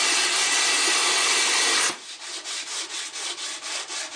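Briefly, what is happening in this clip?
Shop vacuum with a crevice nozzle running and sucking up sanding dust from a wooden tabletop; it starts abruptly with a steady rush of air.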